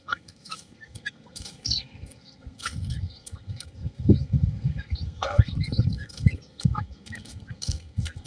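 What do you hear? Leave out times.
Grey francolins foraging, making soft clucks and many short chirps.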